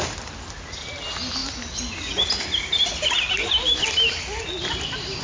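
Birds chirping in a quick cluster of short notes in the middle of the stretch, over a steady low background rumble.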